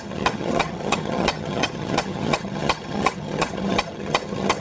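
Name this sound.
forging hammer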